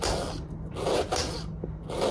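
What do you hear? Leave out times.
Kitchen knife slicing a red onion into thin half-moons on a cutting board.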